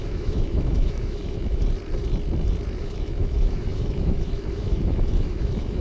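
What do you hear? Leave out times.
Wind buffeting the microphone of a camera on a moving bike, a steady low rumble mixed with road noise from the ride.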